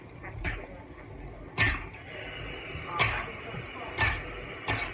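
A metal spatula stirring green beans in a metal wok, knocking and scraping against the pan about five times, roughly once a second.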